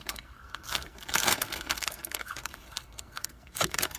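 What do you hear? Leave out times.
Snack-chip bag being crinkled and handled, with irregular crackling all through.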